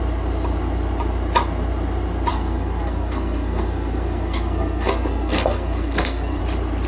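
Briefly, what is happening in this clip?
Scattered small clicks and taps of a plastic tub of Alpha Lion Superhuman Pre powder and its scoop being handled.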